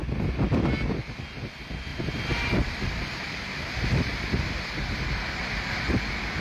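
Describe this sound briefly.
Heavy wind buffeting on the microphone of a camera on a moving vehicle, over the low rumble of vehicles driving on the road.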